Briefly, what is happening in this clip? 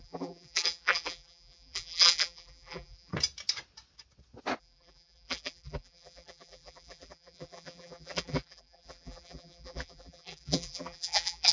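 Irregular sharp metallic clicks and clinks of screws, a screwdriver and small steel fittings handled against the cast-iron body of a fruit juicer as it is reassembled.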